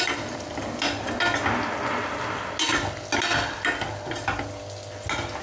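A metal ladle repeatedly scraping and knocking against a stainless-steel pan as black chickpeas and diced potatoes are stirred and fried in oil, with a steady sizzle underneath.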